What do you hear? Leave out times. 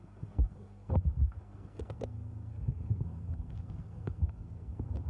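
Steady low electrical hum with a handful of short, heavy low thumps.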